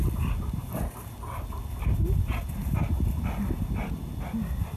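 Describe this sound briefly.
A puppy playing tug of war with a rope: irregular scuffling and thumps in dry grass, with short dog noises mixed in.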